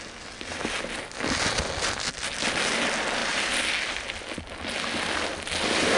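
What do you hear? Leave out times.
Yellow sponges squeezed by hand in thick shampoo suds and soapy water: wet squelching with crackling, popping foam and splashing.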